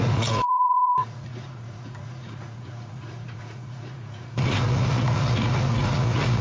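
A short, steady high-pitched censor bleep lasting about half a second, about a second in, with all other sound muted under it. After it comes quiet room tone, and about four and a half seconds in a steady low hum and room noise return, louder.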